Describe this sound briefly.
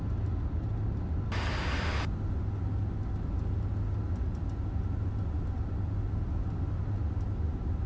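Steady low rumble inside the cockpit of a Gulfstream G200 business jet on short final approach, engines and airflow running evenly.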